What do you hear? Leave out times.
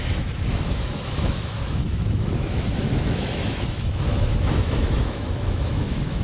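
Wind buffeting the GoPro Hero7 Black's microphone while skiing downhill at speed, a steady rushing noise with low gusty rumble, together with the hiss of skis running over the snow.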